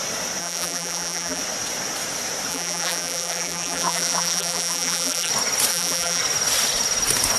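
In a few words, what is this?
insect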